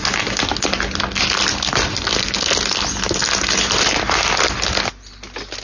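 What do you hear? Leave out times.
Kitchen work sounds: scattered knocks and clicks and the crinkle of a plastic zip-top bag being handled.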